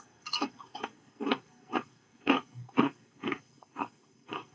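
Chewing a crisp Cheez-It Grooves cheddar ranch wafer cracker: a run of short, faint crunches, about two a second.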